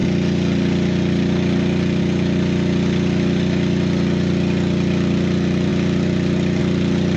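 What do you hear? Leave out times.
Engine-driven water pump running steadily while pushing a water jet from a hose, with a steady hiss over the engine note.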